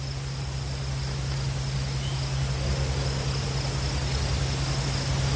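Insect chorus trilling steadily as one continuous high-pitched line, over a steady low hum that slowly grows louder.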